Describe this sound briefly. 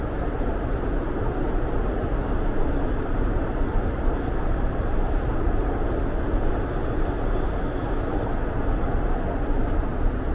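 AREX all-stop commuter train running, heard from inside a passenger car: a steady low rumble of wheels and motors.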